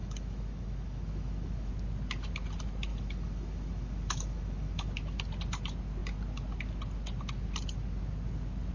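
Typing on a computer keyboard: scattered keystrokes in irregular clusters, some louder than others, over a steady low hum.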